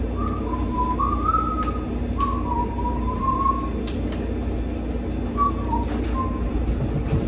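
A person whistling a short, wavering tune for about three seconds, then a couple of brief notes later on, over a steady low hum and a few light clicks.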